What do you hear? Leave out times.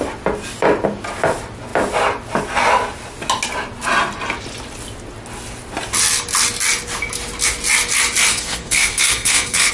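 Hand rubbing and scraping wet clay slurry out of a plastic basin, in scattered strokes.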